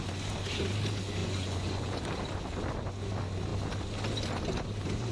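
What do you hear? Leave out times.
Off-road buggy engine running steadily under load as it drives over a rough track, with wind on the microphone and repeated knocks and rattles from the jolting vehicle.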